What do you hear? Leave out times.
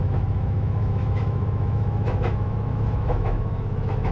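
KiHa 20-series diesel railcar under way, heard from inside the car: a steady low diesel engine drone with a faint whine that rises slowly in pitch.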